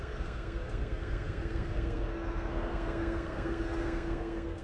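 Steady low rumble of street traffic, with one vehicle engine's steady hum that fades out just before the end.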